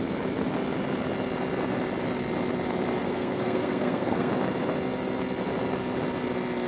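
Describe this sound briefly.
Triumph Daytona 675's three-cylinder engine at track speed, with road and wind noise.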